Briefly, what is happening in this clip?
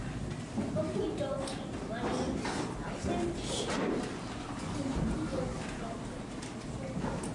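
Stage scene change.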